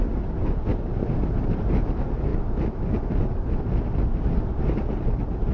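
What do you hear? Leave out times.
Steady wind rushing over the microphone of a moving motorcycle at road speed, with the bike's road and engine noise blended underneath.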